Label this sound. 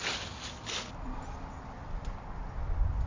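footsteps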